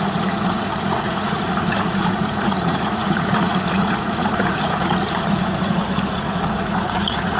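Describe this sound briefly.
Water swirling steadily in a whirlpool vortex and draining through the hole at its centre, over a steady low hum, with a few scattered light ticks.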